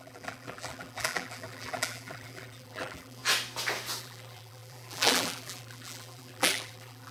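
Coaxial cable being handled and connected on an open metal chassis: scattered light knocks and rustles, the loudest about three and a half, five and a half and nearly six and a half seconds in, over a steady low hum.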